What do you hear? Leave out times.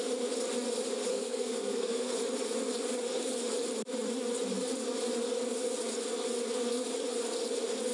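Recorded buzzing of an angry bee swarm, played as an alarm by an elephant-detection system to drive the elephant away. The buzz is steady and dense.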